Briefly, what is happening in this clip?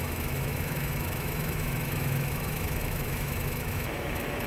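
Steady background hum and hiss, even in level throughout, with no separate clicks or knocks standing out.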